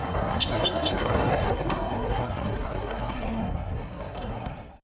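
Wind buffeting the microphone: a loud, rumbling rush of noise that cuts off suddenly near the end, with three quick high chirps about a second in.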